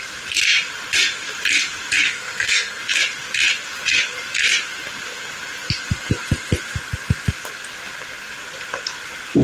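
Pepper being dispensed over a pan of onions: about ten short scratchy bursts, roughly two a second, over the first five seconds. Then comes a quick run of soft low taps, and a single thump near the end.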